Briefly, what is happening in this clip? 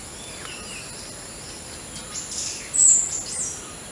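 Forest ambience.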